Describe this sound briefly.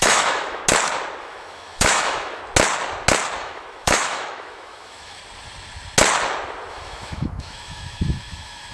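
A Ruger SR22 .22 LR semi-automatic pistol firing nine shots at an irregular pace.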